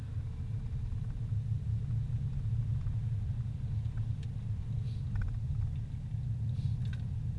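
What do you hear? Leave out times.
Car driving on a paved road, heard from inside the cabin: a steady low rumble of engine and tyre noise.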